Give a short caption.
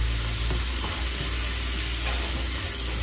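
Prawns frying in a pan on medium heat: a steady sizzle, with a low hum underneath.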